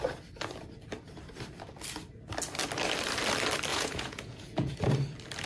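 Clear plastic packaging crinkling as bagged parts are lifted out of a cardboard box. The crinkling is mostly in the second half, with a few light knocks of the box near the end.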